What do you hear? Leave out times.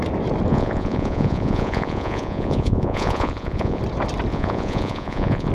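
Downhill mountain bike running fast over a rough dirt and gravel trail.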